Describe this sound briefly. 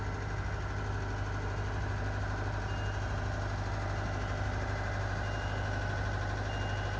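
Genie S-40 boom lift's Deutz four-cylinder diesel engine running steadily while the boom is lowered.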